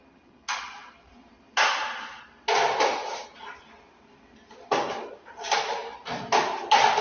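Hard plastic network units clacking and knocking against a metal wall-mounted network cabinet as they are handled. A few separate knocks come first, then a quicker run of louder clacks in the second half, some with a short metallic ring.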